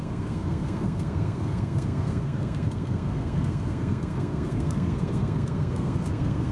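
Steady low rumble of jet airliner cabin noise in flight.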